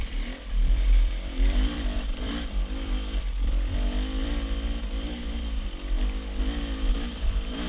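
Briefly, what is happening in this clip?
Dirt bike engine revving up and down as it climbs a rocky trail, with clattering knocks from the bike over rocks and a heavy low rumble on the onboard microphone.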